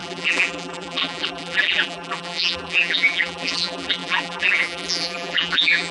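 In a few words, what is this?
bulbul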